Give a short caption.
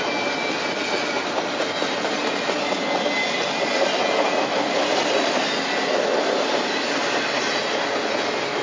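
Double-stack intermodal well cars rolling past on steel wheels: a steady clatter and rumble of wheels on rail, with faint high-pitched wheel squeal.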